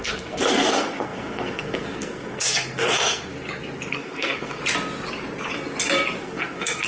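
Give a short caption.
Chopsticks and a ramen spoon clinking and scraping against a ceramic ramen bowl while eating, with a few louder slurps of noodles and broth.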